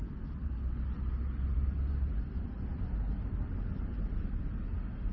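Outdoor ambience of distant road traffic: a steady low rumble with a light hiss, with no distinct events.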